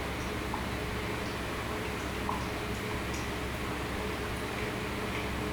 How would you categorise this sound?
Soundscapes > Indoors